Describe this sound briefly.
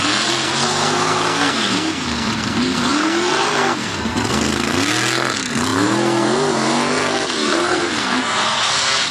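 Two mud-racing trucks' engines revving, their pitch rising and falling.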